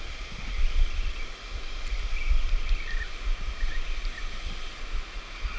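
Wind buffeting the microphone in an uneven low rumble, over the steady rush of flowing river water.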